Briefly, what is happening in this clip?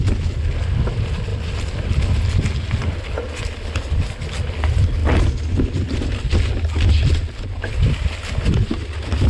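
Wind buffeting the microphone of a camera riding on a moving mountain bike, a steady low rumble, with frequent knocks and rattles as the fat-tyre bike rolls over the leaf-covered dirt trail.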